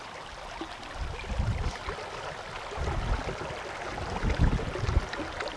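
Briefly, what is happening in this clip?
Shallow river running over a stony bed, a steady rushing hiss.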